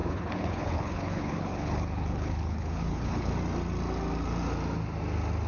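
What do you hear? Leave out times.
Coot ATV's engine running steadily under way, with a constant mechanical drone as the vehicle drives along.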